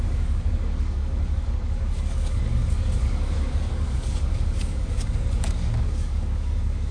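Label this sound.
circuit board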